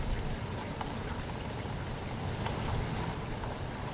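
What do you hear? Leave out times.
Mountain stream rushing and splashing over rocks in small cascades: a steady, even rush of water.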